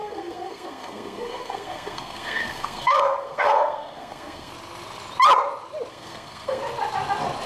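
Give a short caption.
Dogs barking during play.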